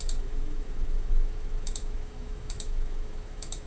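Computer mouse clicking four times, each click a quick press-and-release pair, as a drop-down filter is chosen, over a faint steady hum.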